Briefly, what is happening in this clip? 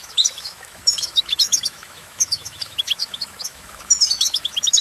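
European goldfinch singing: a fast, continuous run of high chirps and short trills, in phrases broken by brief pauses.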